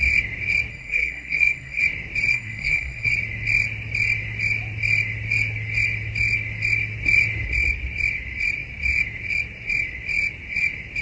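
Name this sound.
cricket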